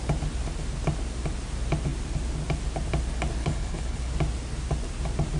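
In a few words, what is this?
soldering iron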